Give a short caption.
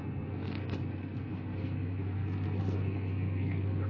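Mercedes-Benz Citaro II city bus heard from inside the cabin while it drives: engine running under road and cabin noise, its note changing pitch several times as the bus's speed changes.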